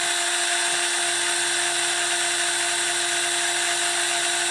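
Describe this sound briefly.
GoCNC Hobby PCB desktop CNC router's spindle running with a steady high whine as a 1 mm end mill cuts a copper-clad circuit board.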